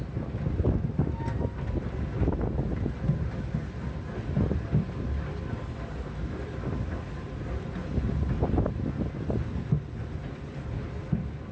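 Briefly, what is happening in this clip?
Small open-air park train rolling along its track.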